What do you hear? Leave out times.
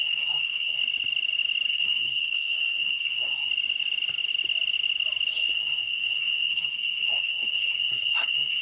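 Night insects calling steadily in a continuous high shrill at two pitches. Faint short chirps and occasional soft clicks and rustles sound over it.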